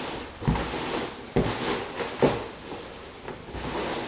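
Large cardboard box being handled and rummaged through: its flaps and packing rustle and scrape, with three dull knocks about a second apart near the middle.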